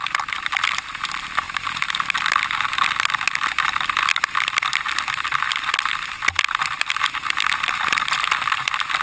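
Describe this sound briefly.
Dirt bike ridden over a rough, muddy trail, heard from a helmet-mounted camera: a steady engine-and-wind noise with constant rattling clicks.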